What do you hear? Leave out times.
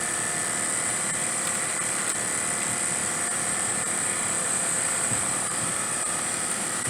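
Small model horizontal mill steam engine running fast on steam from its boiler.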